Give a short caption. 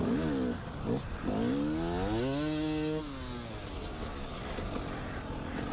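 2011 KTM 250 EXC two-stroke enduro engine revving up and down under throttle as the bike rides over dirt mounds and logs.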